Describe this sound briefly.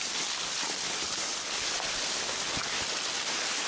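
Wet leaves and branches rustling and crackling steadily against the camera and rain gear as a hiker pushes through thick brush.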